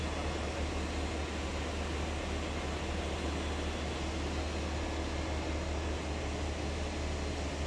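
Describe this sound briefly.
Passenger launch's engines running with a steady, unbroken low drone, heard through the vessel.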